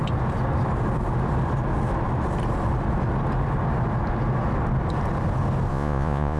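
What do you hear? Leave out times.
Steady road and engine noise inside a moving car's cabin at highway speed, an even hum.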